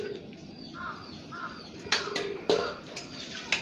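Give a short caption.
Domestic pigeons cooing at intervals in short pulsed phrases.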